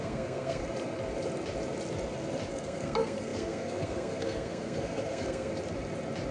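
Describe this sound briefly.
Sliced onions frying in hot oil in a pot: a steady sizzle.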